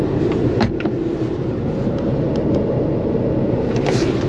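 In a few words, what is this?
car interior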